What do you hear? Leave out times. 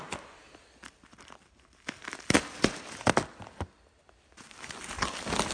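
Plastic wrapping of a compressed bale of large-flake wood shavings being torn open by hand, crinkling and ripping in four bursts with short pauses between.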